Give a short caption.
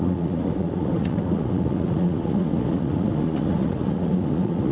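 Steady engine and road noise of a moving car heard from inside the cabin.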